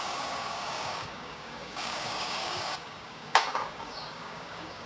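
Compressed-air blow gun hissing in two blasts of about a second each, followed by a single sharp click.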